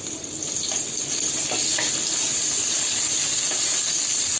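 Chopped onion sizzling as it fries in hot mustard oil in a frying pan, stirred with a wooden spatula that gives a few light knocks and scrapes against the pan. The sound cuts out abruptly for a moment near the end.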